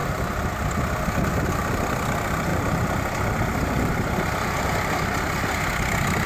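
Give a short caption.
Swaraj 744 FE tractor's three-cylinder diesel engine running under load as it drives its rotavator through flooded paddy mud.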